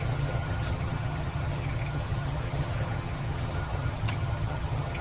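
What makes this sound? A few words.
hum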